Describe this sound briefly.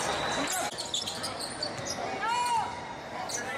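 A basketball bouncing on a hardwood gym floor during play, with voices calling out across the court, all echoing in a large hall.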